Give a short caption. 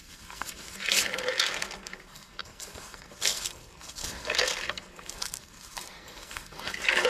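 A shot-riddled plastic coffee can being handled and carried.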